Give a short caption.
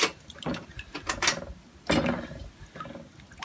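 Water trickling and dribbling out through the perforated steel cylinder of a hand-operated ratchet briquette press as the wet paper-and-sawdust pulp is squeezed, with a few metal knocks from the lever and ratchet.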